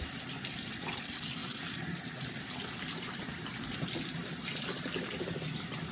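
Bathroom sink faucet running steadily, its water stream splashing into the basin and over a fabric hand puppet held in the stream. The water comes on right at the start.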